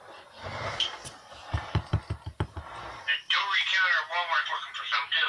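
A rustling stretch ending in a quick run of about six low knocks, then a baby squealing and babbling for about two seconds, her pitch sliding up and down.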